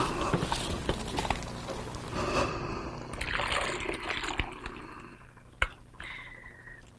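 Blended kimchi seasoning being poured from a stainless steel blender jug into a glass bowl, with the clatter of the jug and its lid being handled. A single sharp knock comes about five and a half seconds in.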